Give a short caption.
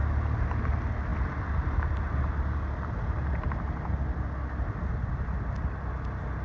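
Engine of a motor vehicle running steadily at low speed, with road and wind noise.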